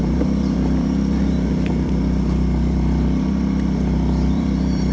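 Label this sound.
generator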